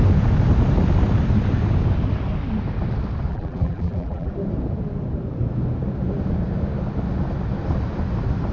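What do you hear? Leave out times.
A car driving at speed: steady road and tyre noise with wind rush.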